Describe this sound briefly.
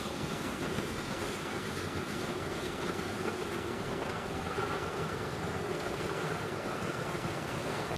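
A Shay geared steam locomotive running along the track with its passenger car, a steady, continuous train sound.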